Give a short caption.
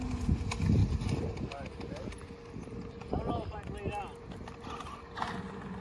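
Electric RC monster truck (Traxxas X-Maxx) driving on concrete.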